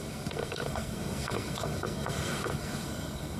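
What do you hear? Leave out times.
A few sharp light clicks.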